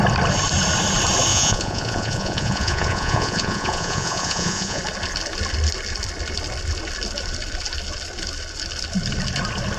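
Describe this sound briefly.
Scuba diver's regulator breathing underwater.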